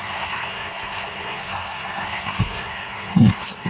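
A pause between speakers, holding only a faint steady hiss with a thin hum of line noise. A speaker gives a brief "mmh" about three and a half seconds in.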